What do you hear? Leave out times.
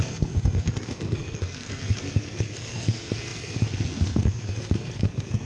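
An electric model train runs along the track, heard from a wagon riding on the train: a fast, uneven clatter of wheels over the rails and rail joints with a steady thin motor whine.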